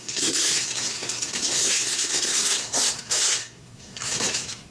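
Gift-wrapping paper being torn and crumpled off a present: a run of rustling rips for about three seconds, then a brief pause and a little more tearing near the end.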